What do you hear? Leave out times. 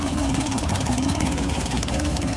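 Chevrolet S-10 drag truck's engine idling steadily.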